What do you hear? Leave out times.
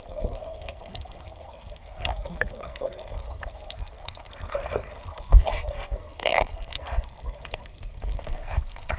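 Water rushing and bubbling past a sailing yacht's hull, heard underwater through an action camera's waterproof housing, muffled, with a low rumble and scattered small clicks.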